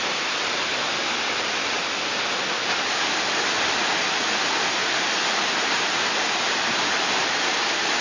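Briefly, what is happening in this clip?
Waterfall plunging into a rock pool.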